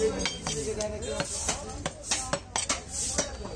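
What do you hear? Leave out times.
Butcher's knife cutting beef on a wooden tree-stump chopping block: a quick, irregular run of sharp knocks as the blade strikes the wood, with voices talking behind.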